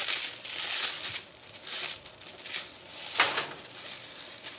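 Plastic packaging of raw ground beef crinkling and rustling in a few short bursts as the meat is unwrapped and turned out into a pan.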